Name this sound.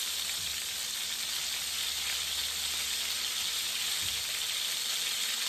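frying fish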